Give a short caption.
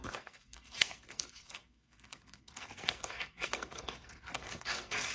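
Paper banknotes and clear plastic zip pouches in a ring binder rustling and crinkling faintly as cash is handled, with irregular light clicks.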